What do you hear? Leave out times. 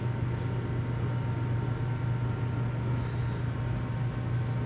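A steady low hum that holds at one level throughout, with a few faint steady higher tones over it and a handful of faint light clicks scattered through.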